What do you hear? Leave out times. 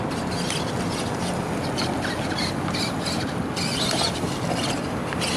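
R/C monster truck driving on grass and pavement, its motors and drivetrain whining in short high-pitched bursts as the throttle comes on and off, over a steady hiss.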